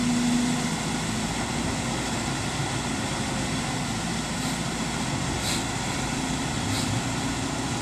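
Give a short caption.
Kobelco excavator's diesel engine running steadily over a constant rushing noise.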